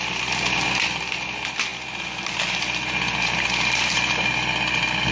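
Engine of a log-hauling machine with a wood grapple running steadily, getting louder and heavier about five seconds in, as if taking up load or being revved.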